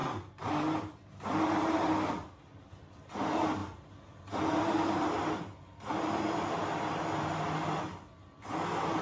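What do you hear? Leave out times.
Electric hand (immersion) blender running in a steel tumbler, blending mango and milk into a mango shake.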